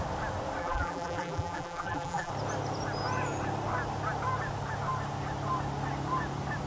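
A flock of geese honking continuously, many overlapping calls a second, with a few brief high chirps about two and a half to three and a half seconds in.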